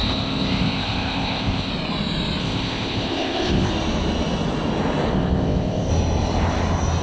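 Walkera V450D03 electric RC helicopter's brushless motor and rotor whining in flight. The pitch of the whine slides up and down as it manoeuvres.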